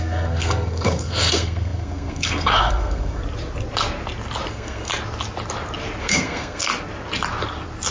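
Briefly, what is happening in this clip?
Close-up chewing and biting sounds of a person eating steamed momo dumplings dipped in jhol sauce, with many short sharp clicks and smacks scattered throughout.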